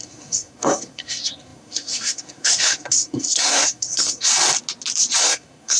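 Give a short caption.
Thread being drawn through the sewing holes of stacked paper pages by hand: a series of short rasping swishes.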